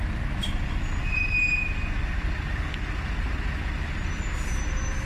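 Steady low rumble of outdoor street noise from distant road traffic, with a faint, brief high-pitched squeal about a second in.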